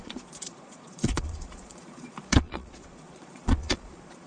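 Kitchen knife chopping garlic cloves on a wooden cutting board: about half a dozen separate knocks of the blade against the board, roughly a second apart.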